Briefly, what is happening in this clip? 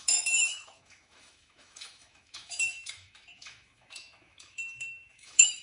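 A spoon clinking against tableware, a series of light clinks with a short bright ring.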